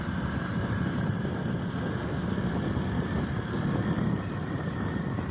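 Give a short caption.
Motorcycle running steadily along a road, its engine noise mixed with wind and road rush.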